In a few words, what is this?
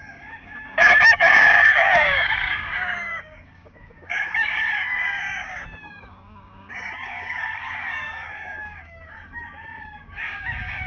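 rooster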